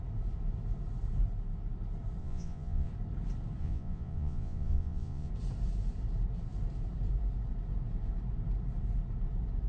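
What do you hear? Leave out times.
Steady low road and tyre rumble inside the cabin of an electric Tesla driving slowly down a residential street.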